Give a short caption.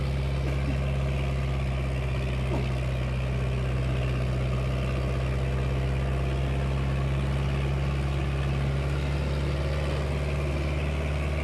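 Sonalika 750 tractor's diesel engine running steadily under heavy load, dragging a 22-disc harrow through the soil. The deep, even engine note holds without revving up or down.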